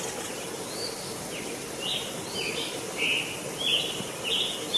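A songbird singing a faint series of short, clear whistled phrases over a light background hiss. The phrases come more often in the second half.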